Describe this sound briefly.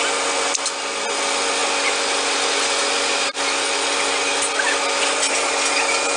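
A steady mechanical whir with a constant hum.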